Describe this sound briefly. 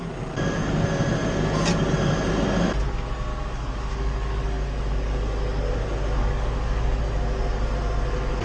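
John Deere 5085M tractor's diesel engine running steadily under load while pulling a harrow.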